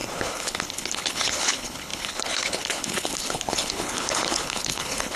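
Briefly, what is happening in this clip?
Pork neck grilling directly on a smouldering log: faint, irregular crackling and popping of the embers and the cooking meat.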